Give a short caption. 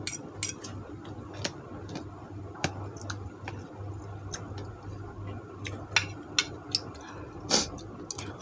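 A metal spoon and fork click and scrape against a plastic bowl of rice in scattered, irregular clicks.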